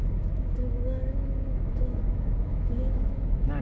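Car driving along an open road, heard from inside the cabin: a steady low rumble of engine and tyres on the road.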